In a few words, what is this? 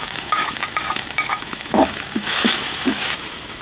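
frying food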